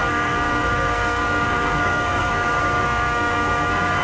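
Steady electrical hum with a set of fixed, unchanging tones over a faint hiss, holding at one level throughout.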